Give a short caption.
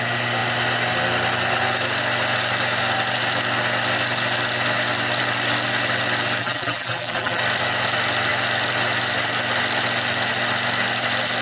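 Billiard cue lathe motor starting up and running steadily with a hum, spinning the cue shaft.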